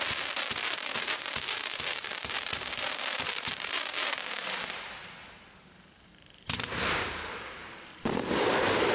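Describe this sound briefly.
A 500 g, 54-shot consumer fireworks cake (DNF5103 Duskblade) firing.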